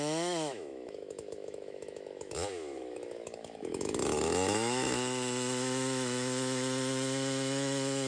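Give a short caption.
Chainsaw with a 36-inch bar cutting a felling notch into the base of a large cedar. The engine pitch rises and falls as the bar works under load.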